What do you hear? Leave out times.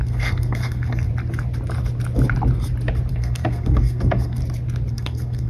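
A cat eating soft food.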